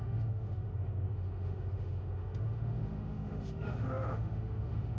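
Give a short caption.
Lorry's diesel engine running under the cab as the truck manoeuvres slowly, its note rising and falling with the throttle.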